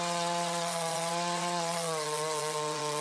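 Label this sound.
chainsaw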